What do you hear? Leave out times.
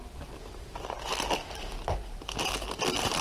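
Wrapping being crinkled and torn in several short bursts while oil filter parts are handled.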